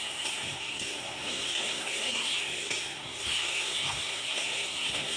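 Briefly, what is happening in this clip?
Onion, tomato and green chilli with ground spices sizzling in hot mustard oil in a metal kadai, a steady frying hiss. A metal spatula stirs the masala, scraping and clicking against the pan several times.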